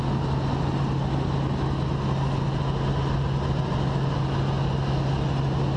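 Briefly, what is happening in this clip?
Helicopter in flight heard from inside the cabin: a steady low engine-and-rotor hum over a constant rush of noise.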